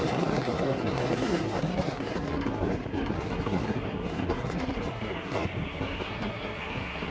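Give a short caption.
Airbus A320 jet engines running continuously as the airliner comes in on short final and rolls out along the runway after landing, heard as a steady rushing noise.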